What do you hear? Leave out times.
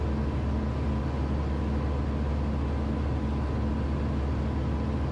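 Aquila A210 light aircraft's Rotax four-cylinder engine and propeller running in flight, a loud steady drone.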